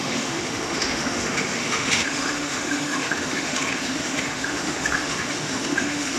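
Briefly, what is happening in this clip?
Aquarium water circulating steadily, with a trickling, splashing outflow and small drips over a low steady hum.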